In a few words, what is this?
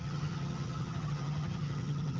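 car engine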